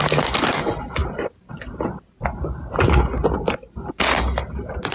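A person biting and chewing crunchy chips, the crunches coming in several clusters, loudest about three and four seconds in.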